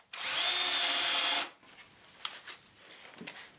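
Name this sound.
cordless drill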